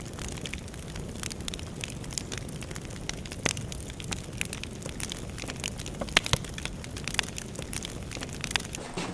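Dense, irregular crackling and snapping over a steady low rumble, fading in at the start, with sharper pops scattered through.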